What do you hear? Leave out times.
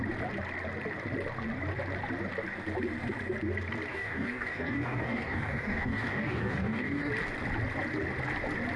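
Mountain creek water rushing and gurgling over rocks, a steady wash with a thin, steady high tone running underneath.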